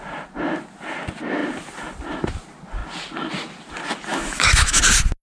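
A hiker's faint breathing on a steep climb, in short repeated breaths, with a louder rustling, crunching burst near the end before the sound briefly cuts off.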